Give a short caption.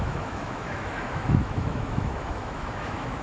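A distant siren holds a steady pitch, steps up briefly.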